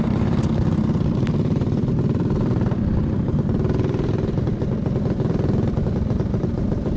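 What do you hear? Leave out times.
Onboard sound of a racing kart's Predator 212 single-cylinder four-stroke engine running at a steady, moderate speed while the kart circles slowly under a caution flag.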